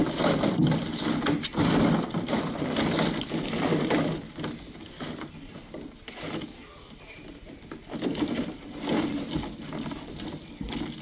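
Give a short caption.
Plastic ball-pit balls rattling and clattering against each other and the plastic kiddie pool as a puppy climbs in and digs through them, in two long spells with a lull between.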